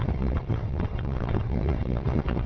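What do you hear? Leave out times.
Motorcycle riding noise from a bike-mounted camera.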